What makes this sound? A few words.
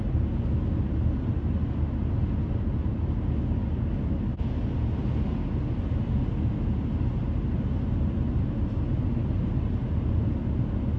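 car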